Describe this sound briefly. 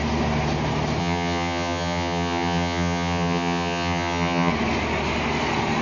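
RoRo car ferry's engines and machinery running with a steady, loud low drone and a constant pitched hum.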